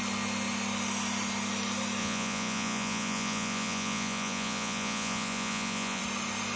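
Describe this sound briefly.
An electric motor running steadily, a low even hum with an airy hiss over it, like a grooming blower or fan.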